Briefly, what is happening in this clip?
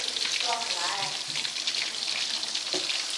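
Fish steaks deep-frying in hot oil in a wok: a steady sizzle and crackle of many small pops.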